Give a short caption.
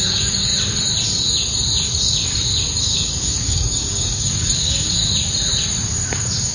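Tropical forest ambience: a steady high-pitched insect drone with runs of fast, pulsing insect chirps, over a low steady rumble.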